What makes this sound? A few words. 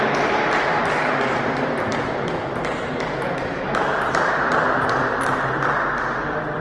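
table tennis ball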